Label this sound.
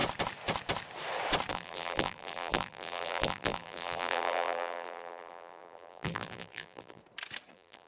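rifle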